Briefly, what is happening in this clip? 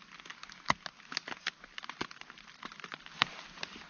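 Scattered raindrops tapping irregularly on a tarp overhead, with a spoon stirring a drink in a steel camping mug.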